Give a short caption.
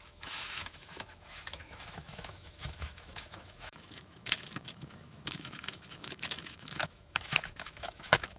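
Plastic marker barrels clicking and clacking against each other as they are pressed into a clear plastic blister tray, with the thin plastic tray crinkling.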